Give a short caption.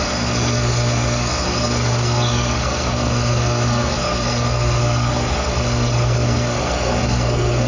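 Bryant heat pump outdoor unit in its defrost cycle with the outdoor fan stopped.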